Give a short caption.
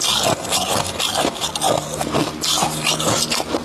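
A person biting and chewing frozen ice and freezer frost, a dense crackly crunching close to the microphone.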